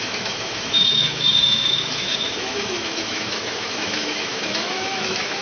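Ryobi 3302H two-colour offset printing press running, a steady mechanical clatter and hiss. About a second in, a high steady tone sounds for about a second and a half.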